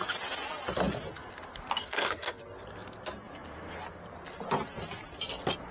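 A few separate clicks and light knocks of hand tools and small hardware being handled while the roof lights are fitted, after a brief rustle at the start.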